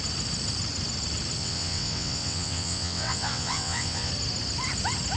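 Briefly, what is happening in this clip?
Outdoor field ambience: a steady high-pitched insect chorus with a fast pulsing trill, over a low wind-like rumble.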